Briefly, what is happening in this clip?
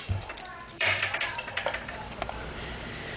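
Aluminum angle and metal hardware being handled and knocked together.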